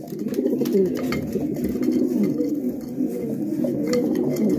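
Several racing pigeons cooing together inside the loft, their low, wavering coos overlapping continuously, with a few light clicks among them.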